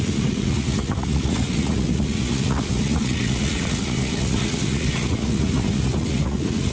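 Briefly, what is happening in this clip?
ZCU diesel-electric locomotive running steadily as the train moves along the line, heard close to the locomotive: a continuous engine drone mixed with the noise of the train in motion and a thin high whine.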